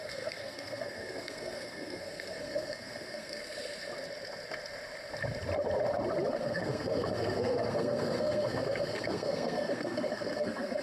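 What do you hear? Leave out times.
Scuba divers' exhaled bubbles from their regulators, heard underwater.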